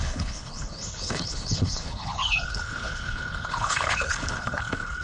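Hooked smallmouth bass splashing at the surface beside a kayak as it is fought in, with a few sharp knocks and a steady high-pitched tone lasting about three seconds from midway.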